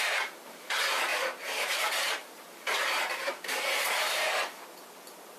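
Wood River hand plane taking short passes along a wooden board, its iron shaving off ribbons of wood: about five strokes in quick succession that stop near the end.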